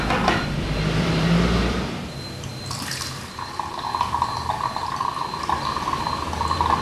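A click as the Hario Switch valve opens, then brewed coffee drains out of the dripper and trickles steadily into the glass server below.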